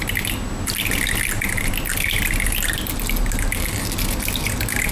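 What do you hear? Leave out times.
Fingers flicking and brushing across the stiff thorns of a spiny cactus, a dense run of tiny high clicks that sounds like trickling, dripping water.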